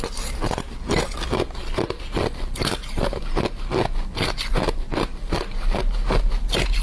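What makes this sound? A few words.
ice crunching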